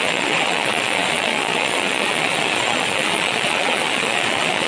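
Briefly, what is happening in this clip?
Shallow rocky river flowing fast over stones, a steady rush of water.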